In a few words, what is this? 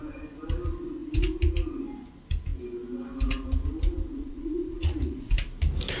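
keyboard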